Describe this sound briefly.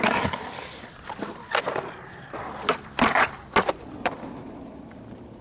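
Skateboard on a concrete skatepark: wheels rolling, with many sharp cracks from tail pops and landings and a few longer scrapes of the board on ledges.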